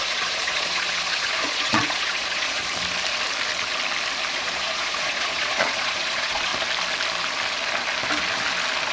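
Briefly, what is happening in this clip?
Chicken pieces sizzling steadily as they deep-fry in hot cooking oil in a wok, with a few brief sharp clicks as more pieces go in and are moved about.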